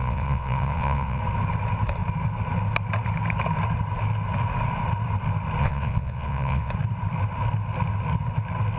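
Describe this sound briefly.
Steady, loud rush of wind over the camera microphone and tyre noise on pavement from a road bicycle riding at over 20 mph.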